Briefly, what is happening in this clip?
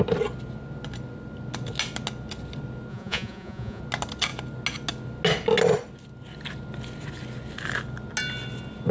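Metal garlic press clicking and knocking against a stainless steel bowl as garlic cloves are pressed and scraped off.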